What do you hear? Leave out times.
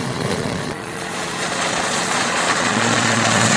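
Suzuki Ignis driving at speed on a test track.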